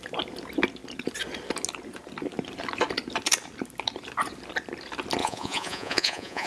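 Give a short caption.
Close-miked chewing of chewy candy: a constant stream of small wet clicks, smacks and squelches from the mouth.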